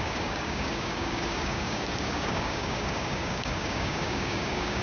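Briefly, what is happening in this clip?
Outdoor rain ambience.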